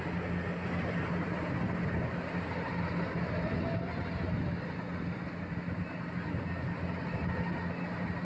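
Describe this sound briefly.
Rice combine harvester's diesel engine running steadily close by, a continuous low hum.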